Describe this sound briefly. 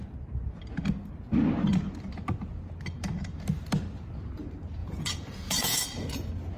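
A farrier's rasp filing the outside of a freshly shod horse's hoof in quick, repeated back-and-forth strokes, finishing the wall after the nails are clenched.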